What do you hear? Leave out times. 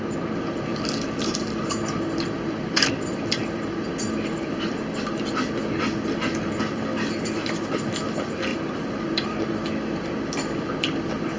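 Metal forks clicking and scraping against a plastic bowl and plastic food trays while two people eat, with scattered sharp clicks over a steady low room hum.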